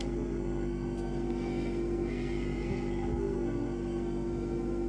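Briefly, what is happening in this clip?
A steady low hum from a running appliance.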